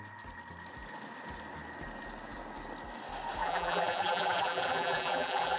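Thermomix food processor blending cooked kohlrabi and cream into a purée: the motor runs with a steady whine, gets louder about three and a half seconds in, then winds down with a falling pitch near the end.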